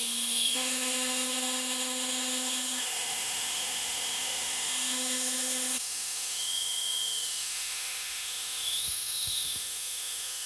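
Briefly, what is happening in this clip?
CNC router spindle milling aluminum plate with an end mill: a steady high whine over a hissing cutting noise.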